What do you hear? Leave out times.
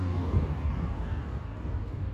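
Street traffic noise.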